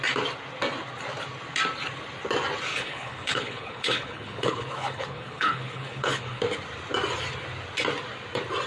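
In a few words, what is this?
ladle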